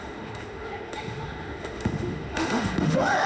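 Badminton rally with a few sharp racket strikes on the shuttlecock over a faint murmur of spectators. About three seconds in, the crowd breaks into loud shouting and cheering.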